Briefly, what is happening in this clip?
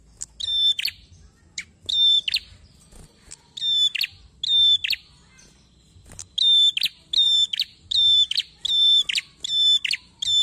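A tailorbird calling a short, sharp, high note over and over, each note ending in a quick downward flick.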